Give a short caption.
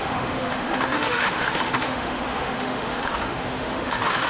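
A long metal spoon clinking and stirring in a plastic cup, with ice cubes rattling in from an insulated cooler jug, in short clattering bursts over a steady hum.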